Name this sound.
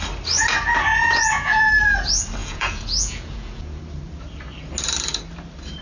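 ratchet wrench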